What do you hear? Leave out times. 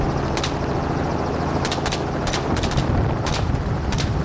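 Helicopter's rotor and engine droning steadily, heard from inside the cabin with the door open, with rushing wind noise and scattered short clicks.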